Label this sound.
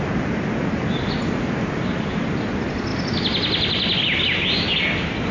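bird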